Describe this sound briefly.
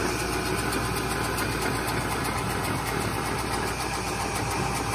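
Duplicating lathe running steadily, its ring cutter head shaping a spinning wooden baseball bat blank.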